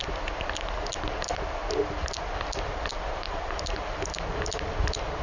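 Close-miked ASMR clicks and ticks, sharp and irregular, a few each second, over a low steady hiss.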